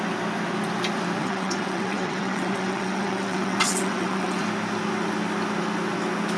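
Steady low machine hum with a few faint, sharp clicks, the clearest about three and a half seconds in.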